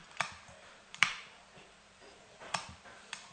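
Computer mouse and keyboard clicks: about five single sharp clicks, spaced irregularly, the loudest about a second in.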